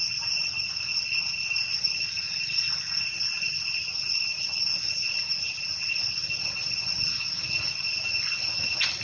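A steady, shrill chorus of insects, holding several high pitches at once. A short knock sounds about eight and a half seconds in.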